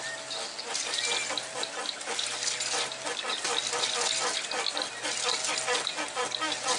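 Water sloshing and splashing while a hooked fish is reeled in on a spinning rod, with the fine, rapid ticking of the reel and short chirping calls in the background.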